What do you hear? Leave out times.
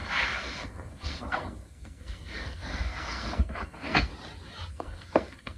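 Crumbly, powdery chalk being squeezed and crushed by hand: faint crunching and rustling.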